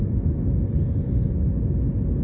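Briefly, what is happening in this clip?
Cabin noise inside an Airbus A320 airborne after takeoff: the steady rumble of the jet engines and rushing air, with a thin steady hum held through it.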